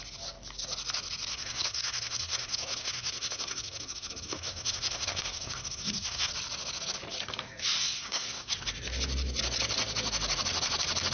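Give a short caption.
Pencil shading on paper: steady scratchy rubbing strokes.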